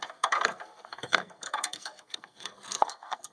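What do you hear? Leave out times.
Irregular clicks, taps and rattles as a removed exhaust gas temperature sensor and its wire are handled and pulled up through a car's engine bay.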